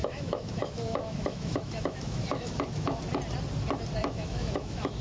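Cleaver chopping roast beef on a round wooden chopping block: a steady run of knocks, about three a second.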